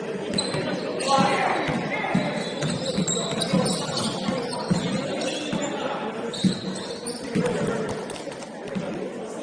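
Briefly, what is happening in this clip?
Basketball being dribbled on a hardwood court in a gym with an echo, with repeated bounces and indistinct calls and shouts from players.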